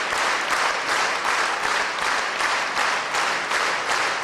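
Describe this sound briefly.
Concert audience applauding, the clapping falling into a regular rhythm.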